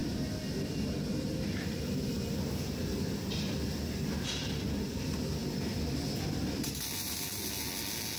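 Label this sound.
MIG welder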